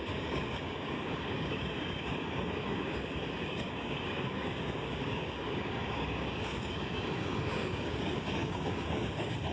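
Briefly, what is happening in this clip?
Freight train of grain hopper wagons rolling past at close range, with a steady, loud rumble of wheels on the rails.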